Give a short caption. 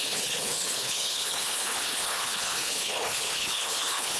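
Compressed-air undercoating spray gun with a suction-feed bottle spraying Fluid Film rust-proofing oil: a loud, steady hiss of air and oil mist that shifts a little in tone as the nozzle is moved around.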